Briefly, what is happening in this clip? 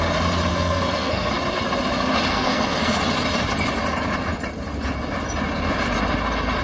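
Shantui crawler bulldozer's diesel engine running steadily under load while it pushes rock.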